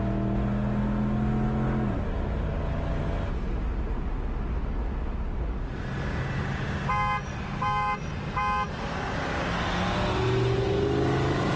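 Ford F-150 5.4 V8 pickup accelerating hard. The engine's pitch rises, then drops off about one and a half seconds in, leaving road and wind noise. A horn gives three short toots near the middle, and the engine pulls up in pitch again near the end.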